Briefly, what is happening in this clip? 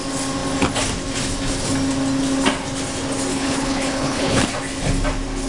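Industrial twin-shaft shredder and its feed conveyor running: a steady motor hum under irregular cracks, knocks and crunches as small metal items are torn up between the cutter discs.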